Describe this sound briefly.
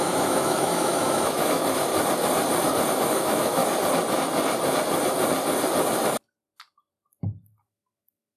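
Steel press handle being hand-sanded with a strip of abrasive cloth pulled back and forth over its shaft.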